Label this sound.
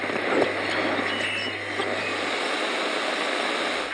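traffic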